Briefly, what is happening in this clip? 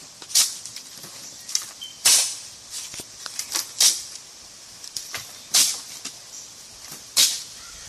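Shovels digging into rocky soil.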